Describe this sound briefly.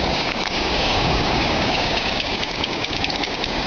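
Steady rushing noise of ocean surf.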